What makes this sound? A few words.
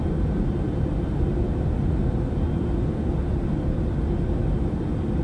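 airplane cabin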